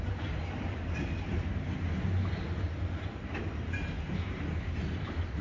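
Loaded coal hopper cars of a freight train rolling past on the near track: a steady low rumble of steel wheels on rail, with a few sharp clicks and short faint high squeals.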